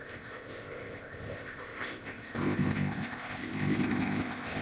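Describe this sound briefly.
Battery-powered Trackmaster Thomas toy engine running along plastic track.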